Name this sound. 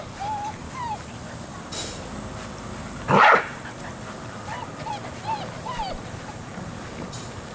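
puppy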